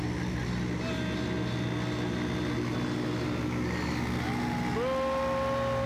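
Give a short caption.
Engines of stunt watercraft running at a steady pitch.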